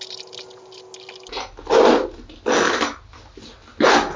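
The metal zip of a tightly packed Louis Vuitton Alma BB handbag being drawn closed in three short rasping strokes, starting about one and a half seconds in, after a few faint light clicks.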